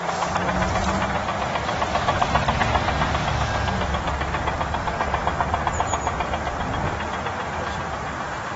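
Distant diesel engine rumbling low with a faint rhythmic knock, swelling about three seconds in and fading toward the end.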